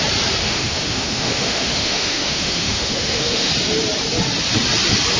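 Steady high-pitched hiss that swells and fades a little.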